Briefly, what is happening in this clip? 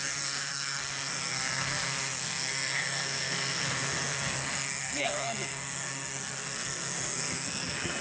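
Honda GP160 single-cylinder four-stroke engine running steadily, driving a concrete vibrator's flexible shaft and poker.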